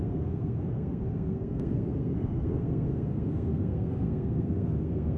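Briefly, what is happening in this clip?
Steady low rumble of engine and airflow noise inside the cabin of a Boeing 787-9 airliner.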